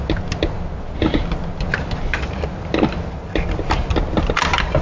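Plastic wiring connectors being unplugged from the back of a Jeep Wrangler JK's HVAC control panel: scattered light plastic clicks and rattles, with a sharper click near the end as a tab releases.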